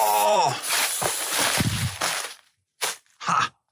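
A can of wasp spray jetting in a long hiss for about two and a half seconds, followed by two short bursts about a second later. A man's drawn-out "whoa" trails off during the first second.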